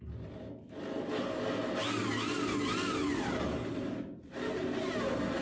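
Hand drill with a spot-weld drill bit cutting through spot welds in a car's sheet-steel rear fender, the bit squealing in a wavering pitch as it bites. It stops briefly about four seconds in, then starts cutting again.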